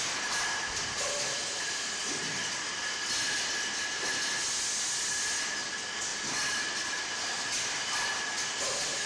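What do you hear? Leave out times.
Milk-bottle packing line running: conveyor and automatic shrink-wrapping machine give a loud, steady machine hiss with a constant high whine and irregular clatter.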